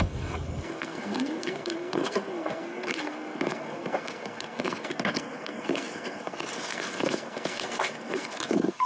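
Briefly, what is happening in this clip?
A knife cutting Brussels sprouts on a plastic cutting board: irregular sharp knocks as the blade meets the board.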